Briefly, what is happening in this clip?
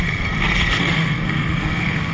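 Wind rushing over the microphone of a camera worn while sliding downhill on snow, with the hiss and scrape of edges on packed snow swelling again and again as the turns come.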